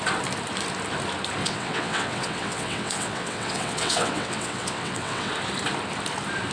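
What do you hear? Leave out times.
Water from a watering can pouring and splashing onto potting soil in plastic seedling cups and the wet concrete around them: a steady patter with scattered drips, wetting freshly sown seeds.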